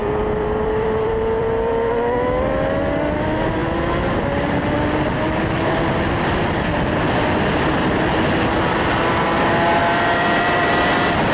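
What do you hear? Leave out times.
Inline-four sport motorcycle engine accelerating hard through the gears, its pitch climbing and dropping back at each upshift, under heavy wind rush.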